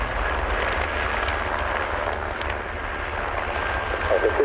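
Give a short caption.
Avro Lancaster's four Rolls-Royce Merlin V12 engines droning steadily as the bomber lands, with a helicopter flying nearby.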